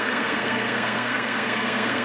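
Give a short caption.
Metal lathe running steadily under power, its motor and gearing humming evenly as it turns a chuck backing plate while a tool cuts the internal thread in the bore.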